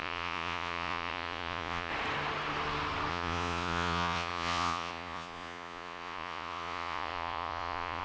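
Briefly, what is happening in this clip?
A road vehicle passing close by.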